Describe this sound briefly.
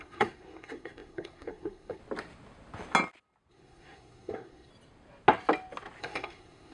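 A run of quick clicks and knocks as a trigger bar clamp is ratcheted tight and tools are set down on the bench.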